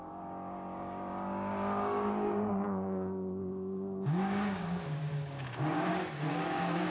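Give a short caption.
Rally car engine at high revs on a gravel stage.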